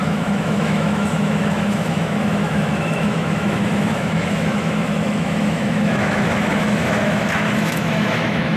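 A steady low machine hum, with a sharp metallic click about half a second in and another near the end as the propeller shaft's sleeve coupling is worked onto the splined shaft.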